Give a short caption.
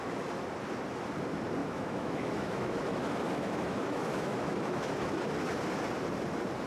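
Steady rush of wind and churning sea water, with wind buffeting the microphone; the level swells and eases slowly.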